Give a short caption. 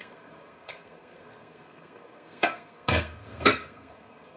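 Metal cookware clanking: a light knock.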